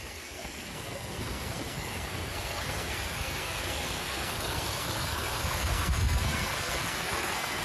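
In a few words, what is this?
water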